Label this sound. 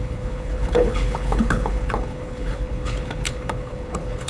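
wire connector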